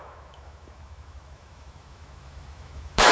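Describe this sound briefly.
Pistol shots.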